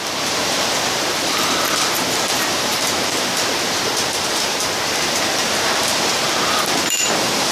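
Steady hiss of background shop noise, with faint small clicks and taps of plastic handling as a spirit-level vial is pressed into a plastic center-finder body with a wooden stick. A sharper click with a brief ring comes about seven seconds in.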